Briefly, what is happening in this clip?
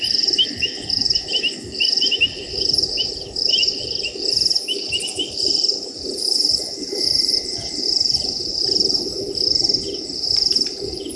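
Night chorus of crickets and other insects chirping in a steady, evenly pulsing rhythm, with faster trilling calls mixed in over a low, steady background hum.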